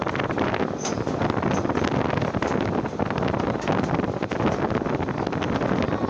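Train running over a steel truss bridge: a steady, loud rumble with rapid clatter, and wind on the microphone.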